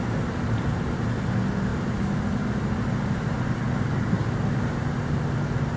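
Steady low hum with a faint even hiss: room tone, with no distinct sound from the stamp pressing into the soft clay.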